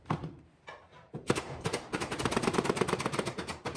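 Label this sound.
carpentry work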